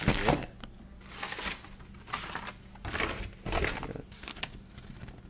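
Plastic packaging rustling and bagged parts being handled, in irregular bursts about once a second.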